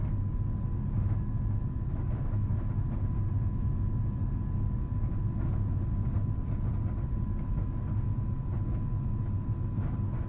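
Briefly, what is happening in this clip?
Airbus A350-900 cabin noise on descent, heard at a window seat: a steady low rumble of the Rolls-Royce Trent XWB engines and airflow, with a thin steady whine and scattered faint ticks.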